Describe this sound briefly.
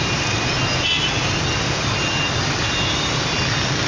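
Dense rush-hour traffic, mostly small motorbike engines with cars and buses among them, making a steady din.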